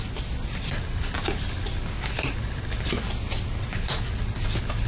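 Board game cards being dealt one at a time onto a wooden table: faint snaps and slides roughly once a second.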